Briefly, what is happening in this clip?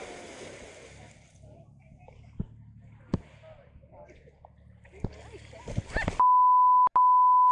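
Surf surging and splashing up a sand beach.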